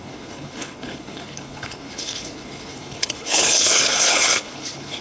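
A person slurping bibim-myeon noodles in spicy sauce from a cup with chopsticks: a loud, wet slurp about three and a half seconds in, lasting about a second, with a second slurp starting near the end.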